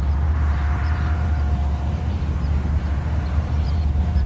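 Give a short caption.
Steady low rumble of a train at a rail junction, with wind buffeting the microphone and a faint steady tone above it.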